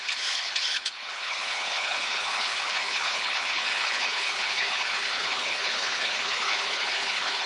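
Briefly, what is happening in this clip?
Steady rushing airflow noise in a Boeing 737 cockpit during the descent.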